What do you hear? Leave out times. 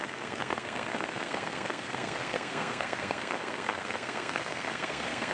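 Heavy rain pouring steadily onto a paved road, a dense, even hiss of drops splashing on the surface.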